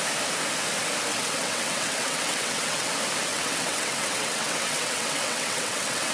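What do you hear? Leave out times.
Waterfall rushing steadily: a thin fall of water pouring over a rock overhang and splashing onto the rocks and pool below, an even, unbroken rush.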